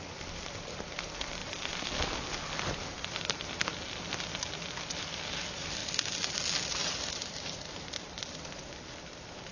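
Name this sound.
crackling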